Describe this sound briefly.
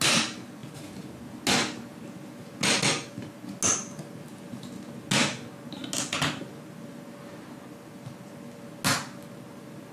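Laser-cut plywood pieces of a ROKR LK701 wooden gear locomotive kit being worked by hand.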